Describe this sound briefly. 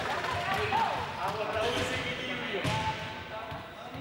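Many voices chattering in a large sports hall, with repeated thuds of balls being kicked and bouncing on the court floor.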